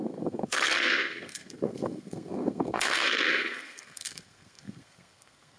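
Smith & Wesson Model 629 revolver firing 240-grain .44 Magnum rounds: two loud shots about two seconds apart, each ringing off and fading over about a second.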